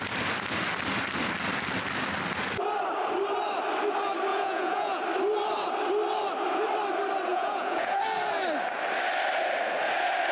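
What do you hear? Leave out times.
A large block of football supporters singing a chant together, thousands of voices in unison.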